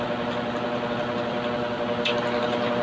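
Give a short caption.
Close-up chewing of crispy fried pork belly.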